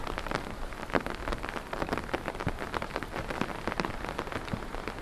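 Light rain pattering: a dense, irregular patter of small drops, many taps a second.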